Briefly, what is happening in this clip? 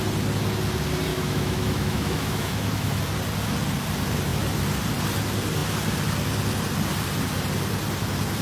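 Tour boat's engine running steadily, a low hum beneath a constant rush of wind and churning water from the wake.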